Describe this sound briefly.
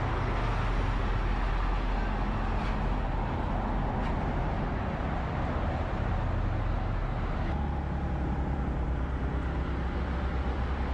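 Close road traffic: heavy diesel truck engines running with tyre noise as vehicles pass, a steady low engine drone throughout.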